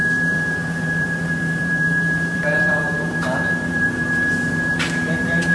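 CNC wood router spindle running at speed: a steady high-pitched whine over a low machine hum, with a brief click about four and a half seconds in.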